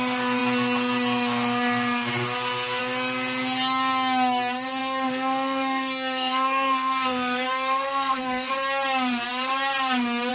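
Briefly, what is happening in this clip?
Corded oscillating multi-tool cutting into wooden wall boards.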